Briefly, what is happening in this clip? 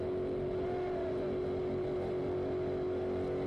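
Stock car's V8 engine running at steady high revs at speed, very loud from inside the cockpit.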